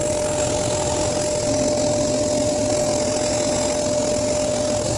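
Laser cutter running as it cuts a design into a wooden sheet: a steady machine hum and hiss with one constant mid-pitched tone.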